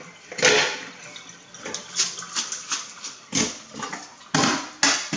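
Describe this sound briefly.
Kitchen tap running steadily into a stainless steel sink, rinsing the seeds out of boiled chilies in a plastic colander.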